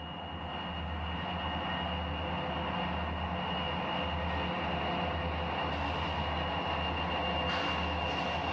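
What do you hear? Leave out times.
Diesel-electric freight locomotives working hard under load, pulling a heavy coal train up a grade: a deep, steady engine drone with a thin, high, steady whine held above it.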